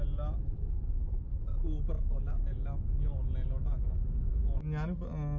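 A man talking over the steady low rumble of a car cabin on the move: road and engine noise under the voice.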